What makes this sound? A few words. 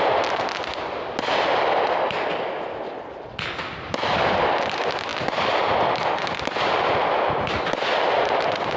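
fireworks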